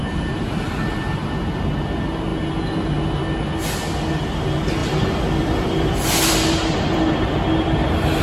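Class 66 diesel locomotive's two-stroke V12 engine running with a steady drone as it approaches light engine, slowly growing louder. Two short bursts of hiss about three and a half and six and a half seconds in.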